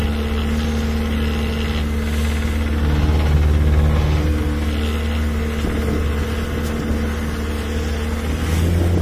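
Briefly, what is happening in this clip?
Small fishing boat's engine running underway, a steady low drone.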